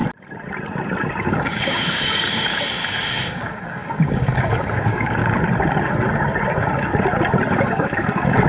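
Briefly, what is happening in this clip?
Scuba diver breathing through a regulator underwater.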